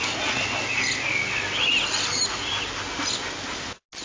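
Birds chirping, with short gliding calls, over steady outdoor background noise and a low hum.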